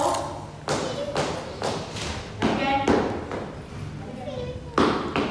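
Voices in a large room, broken by several sharp thuds on a wooden floor, about four of them spread through the clip.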